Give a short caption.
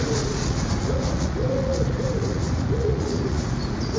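Birds calling.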